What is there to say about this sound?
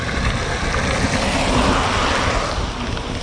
Sound effects > Vehicles
Car 2025-11-02 klo 13.27.55
Sound recording of a car passing by in windy conditions. Recording done next to Hervannan valtaväylä, Hervanta, Finland. Sound recorded with OnePlus 13 phone. Sound was recorded to be used as data for a binary sound classifier (classifying between a tram and a car).
Car, Field-recording, Finland